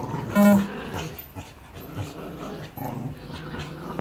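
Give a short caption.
Two dogs, a Staffordshire Bull Terrier and a Border Terrier puppy, growling on and off as they play-fight.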